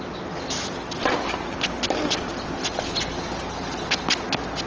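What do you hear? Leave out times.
Tennis balls struck with rackets and bouncing on a hard court in a rally.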